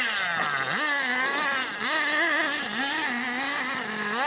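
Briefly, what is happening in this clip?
Small two-stroke glow engine of a nitro RC buggy being driven hard, its pitch rising and falling over and over as the throttle is opened and backed off through the corners.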